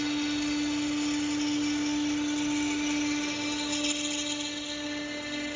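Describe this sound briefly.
CNC router spindle running at a steady high-pitched whine while the bit cuts wood.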